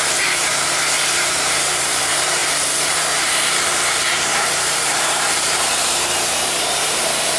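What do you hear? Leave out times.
Hot-water pressure washer's high-pressure jet blasting a metal plate and stripping its paint: a constant hiss of spray on metal, with a steady low hum underneath.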